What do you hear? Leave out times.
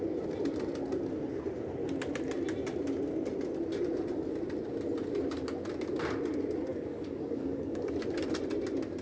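A large flock of domestic pigeons cooing continuously in a dense, overlapping chorus, with wings flapping now and then as birds take off and land.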